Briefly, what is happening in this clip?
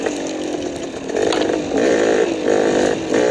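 Dirt bike engine revving up and down in short bursts of throttle, with scattered knocks and rattles from the bike over rough ground.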